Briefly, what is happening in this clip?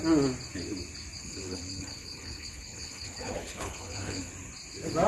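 Crickets trilling steadily in a high, fast-pulsing night chorus.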